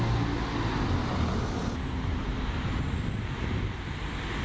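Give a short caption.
Double-decker buses and cars driving past on a city street: bus engines running and tyre noise, steady throughout.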